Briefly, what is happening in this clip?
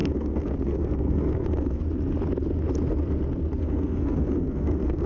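Steady wind buffeting on a bike-mounted camera's microphone as a bikejoring mountain bike rides fast over dirt and grass trail, with tyre rumble underneath and a few small clicks and rattles.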